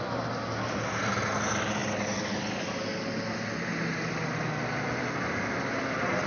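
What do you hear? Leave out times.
Small kart engine running loudly and steadily in the pit area.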